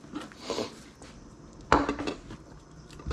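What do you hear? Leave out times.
Knocks and clatter on a cutting board as fish pieces and a fillet knife are handled and set down.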